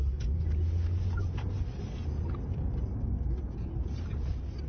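Steady low rumble of a car driving, heard from inside the cabin: engine and road noise. The sound cuts out for an instant near the end.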